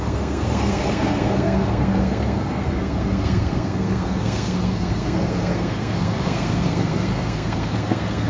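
Engine of a truck-mounted microsurfacing machine running steadily with a low, even hum, with road traffic passing alongside.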